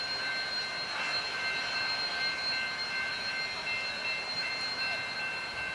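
Union Pacific 844, a 4-8-4 steam locomotive, approaching from a distance: a steady, even rumble and hiss with a thin, high, steady ringing tone running through it.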